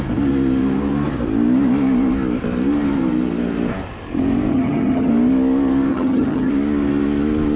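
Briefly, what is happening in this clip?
Enduro dirt bike engine labouring up a loose, rocky climb, the throttle constantly opening and closing so the revs rise and fall.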